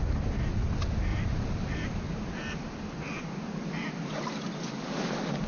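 Ducks quacking: a series of five or six short quacks, about half a second to a second apart, fairly faint.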